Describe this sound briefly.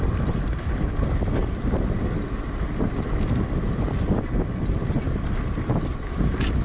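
Wind buffeting the microphone, a steady low rumble.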